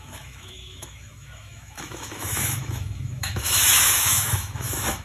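Hands rubbing and sliding over a cardboard shoebox as it is handled and turned, a dry scraping rustle that builds about two seconds in, is loudest a little past the middle, and fades out.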